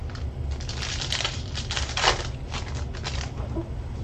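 Foil wrapper of a 2022 Select football card pack crinkling and tearing as it is opened by hand: a run of short crackles, the loudest about two seconds in.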